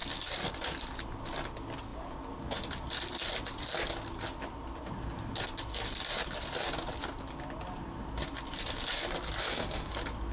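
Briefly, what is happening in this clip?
Foil trading-card packs being torn open one after another.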